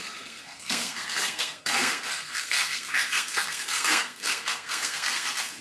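Food being prepared by hand at a kitchen counter: irregular scrapes, rustles and light clatter of a spoon, bowls and ingredients being handled, in short scratchy strokes starting about a second in.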